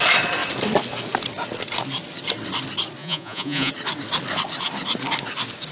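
Rottweiler chewing an apple: a run of irregular crunches and chomps.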